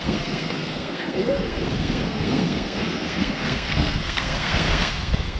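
Wind rushing over the microphone while skis hiss and scrape over the snow on a downhill run, the scraping a little stronger around the middle of the run.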